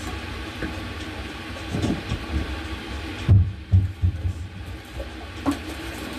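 Steady low hum of kitchen background noise, with a few dull knocks of things handled on the counter, the loudest about halfway through.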